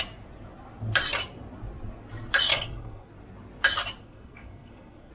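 A metal spoon scraping against cookware four times, in short, evenly spaced strokes about a second and a half apart, as red sauce is spooned out over the chicken.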